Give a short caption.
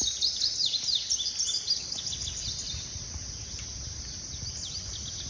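Outdoor ambience of many birds chirping and singing.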